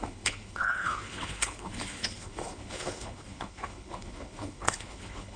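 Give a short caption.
ASMR-style close-up chewing and crunching of crisp fresh lettuce and raw salmon salad.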